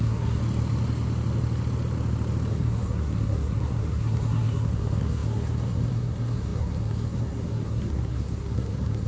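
John Deere tractor's diesel engine running steadily under load as it works a wet paddy field on cage wheels, a low even drone that fades slowly as the tractor moves away.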